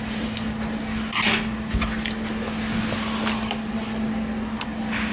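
Small sharp clicks and taps of metal tweezers and fingers handling an HTC A9's circuit board and frame, with one louder clatter about one and a half seconds in, over a steady low hum.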